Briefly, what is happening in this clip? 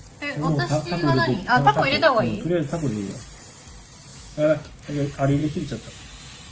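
Batter sizzling with a steady hiss as it is ladled into the hollows of a hot takoyaki plate, under spells of two people talking.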